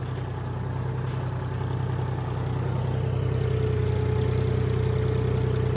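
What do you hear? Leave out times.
Tractor's diesel engine running steadily.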